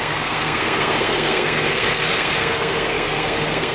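Steady engine hum, with a rush of noise that swells about a second in and eases off near the end.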